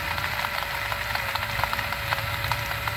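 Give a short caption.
Portable battery-powered personal blender running steadily, its small motor giving a constant hum and whine, with ice and strawberries clicking and rattling in the cup as they are blended.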